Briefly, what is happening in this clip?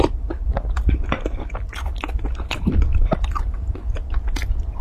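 Close-miked biting and chewing of a flaky pastry, with many short, crisp crunches and wet mouth sounds.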